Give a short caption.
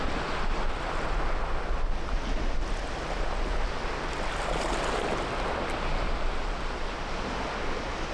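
Sea waves washing against a rocky shore.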